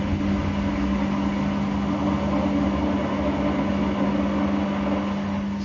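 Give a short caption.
Hotpoint-Ariston Aqualtis front-loading washing machine running.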